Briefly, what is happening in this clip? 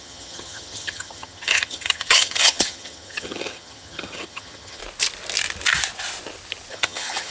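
Mountain gorillas crunching and chewing on fresh plant stems, in irregular bursts of crunching.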